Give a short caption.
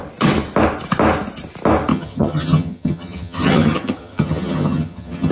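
Fingers picking and scratching at the taped end flap of a cardboard toy box, with irregular taps and small knocks on the box.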